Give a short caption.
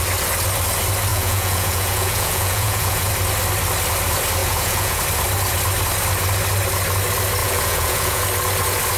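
1970 Corvette's 454 big-block V8 idling steadily just after starting.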